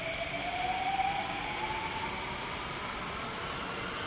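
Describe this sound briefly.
Bombardier MOVIA C951 metro train running through a tunnel, heard from inside the car.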